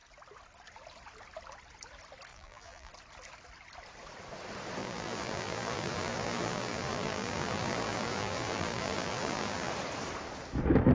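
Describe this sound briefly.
Thunderstorm.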